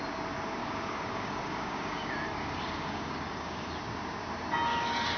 Rue Devant les Grands Moulins, Malmedy, Belgique - Morning birds, bells at 8 am.
Drone from the air conditionning, or electric?
Tech Note : SP-TFB-2 AB microphones → Sony PCM-M10.